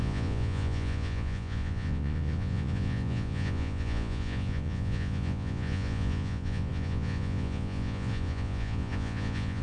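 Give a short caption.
Yamaha V-Star 1100's air-cooled V-twin engine running steadily under way, over a constant rush of wind and road noise.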